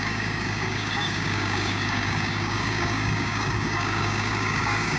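Fiat 640 tractor's diesel engine running steadily under load while pulling a 16-disc harrow through sand.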